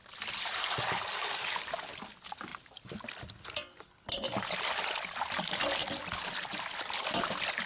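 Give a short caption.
Water splashing and trickling in a stainless steel bowl as hands swish and rinse leafy greens and onions, in several bouts with brief pauses between them.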